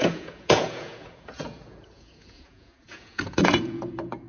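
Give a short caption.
Metal knocks and clanks from work on a car's exhaust, coming in irregular groups; several leave a short metallic ring.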